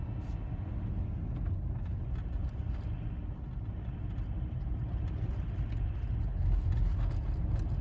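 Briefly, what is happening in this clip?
Cabin noise of a car driving on a snow-covered road: a steady rumble of engine and winter tyres on packed snow, with scattered faint clicks.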